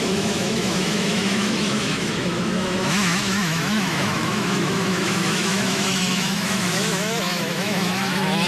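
A pack of youth dirt bikes launching together off a race start, many engines revving hard at once. Their overlapping pitches waver up and down as the riders pull away.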